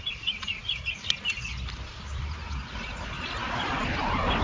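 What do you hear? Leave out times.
Small birds chirping over a low outdoor rumble.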